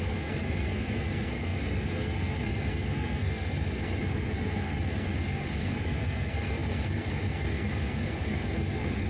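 Steady low drone of running machinery, holding an even level with a hum of a few low pitches.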